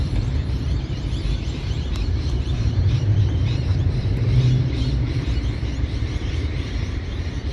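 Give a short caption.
Two-car diesel passenger railcar set running along the track as it draws away into the distance: a steady low rumble with no clear rise or fall.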